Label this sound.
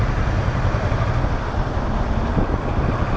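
motorcycle engine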